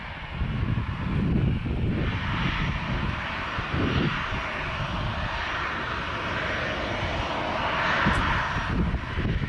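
Boeing 737-800's CFM56 turbofan engines running as the airliner taxis: a steady jet hiss over a low rumble. The hiss swells about eight seconds in, then drops off abruptly about a second later.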